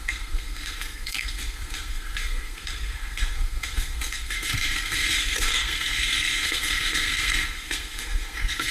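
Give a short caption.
Paintball markers popping in scattered shots across the field.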